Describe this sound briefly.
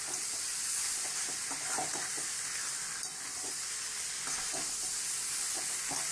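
Soya chunks, onion and capsicum sizzling in sauce in a wok while a metal spatula stirs and scrapes.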